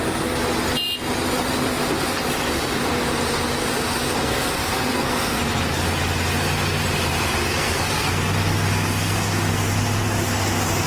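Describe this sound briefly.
Diesel engines of a Kobelco hydraulic excavator and a dump truck running steadily with an even hum while the excavator loads dirt.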